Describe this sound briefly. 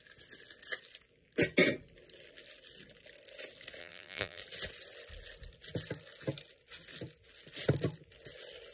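Clear plastic wrapping crinkling and rustling as a watch is pulled out of it by hand, with irregular sharp crackles.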